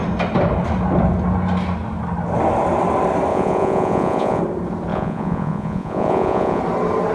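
Mechanical CNC turret punch press punching holes in 1.2 mm stainless steel sheet, set to about sixty hits a minute: repeated sharp punching knocks over the steady running of the machine.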